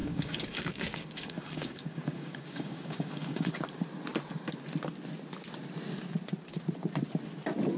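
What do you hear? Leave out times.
Irregular clicks, knocks and rattles of fishing rods and gear being handled and taken out of a car's boot.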